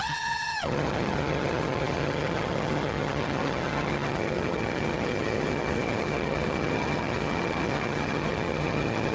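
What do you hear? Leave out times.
Wind rushing over a helmet-mounted camera on a sportbike at riding speed, with the engine's steady note underneath.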